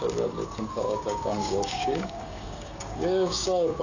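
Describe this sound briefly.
A man speaking Armenian close to the microphones, in phrases with short pauses. A faint single tone slides slowly downward in pitch beneath his voice.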